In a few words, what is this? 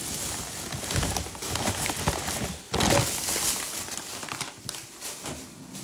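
rustling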